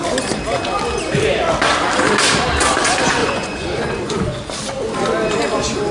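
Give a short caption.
Indistinct voices chattering in a large sports hall, with several sharp knocks and thuds scattered through.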